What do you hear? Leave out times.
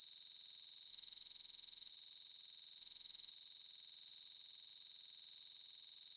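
Steady high-pitched hiss with nothing under it: recording noise only, with no drilling or machine sound.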